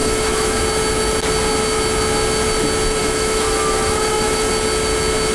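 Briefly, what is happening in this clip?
Steady electrical hum: one constant mid-pitched tone over a faint hiss.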